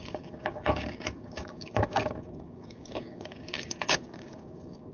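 Plastic wrap being torn and peeled off a small stretched canvas: irregular crinkling and tearing that stops about four seconds in.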